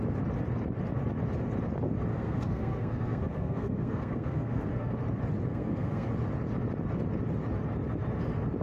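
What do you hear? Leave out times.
Steady low rumble aboard a ship under way: engine drone mixed with wind and sea noise, even throughout.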